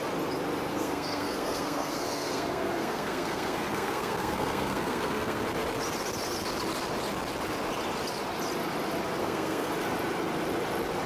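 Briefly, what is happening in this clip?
Go-kart engine running hard through a lap, its pitch rising and falling as the kart accelerates and slows for corners. Short high tyre squeals come now and then.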